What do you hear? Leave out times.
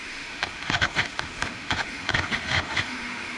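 Muffled ride noise from an action camera in a waterproof housing on a moving bicycle: irregular clicks and rattles from the bike and housing over the road surface, over a steady hiss of city traffic.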